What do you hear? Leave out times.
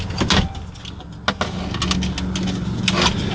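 Clunks and clicks of the truck's column shift lever being moved and the loose plastic dash trim bezel being handled, with two sharp knocks.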